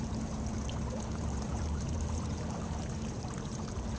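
Wind rushing over the microphone, a steady noise with a low rumble that swells about two seconds in.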